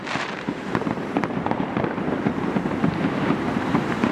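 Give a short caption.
New Year's fireworks and firecrackers going off without a break.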